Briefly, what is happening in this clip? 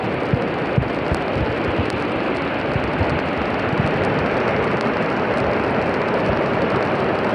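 Floodwater rushing across a street: a steady, dense sound of turbulent water, with irregular low thumps of wind buffeting the microphone.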